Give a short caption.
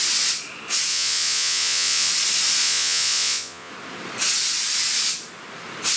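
Compressed air hissing out of a shop air line, stopping briefly a few times.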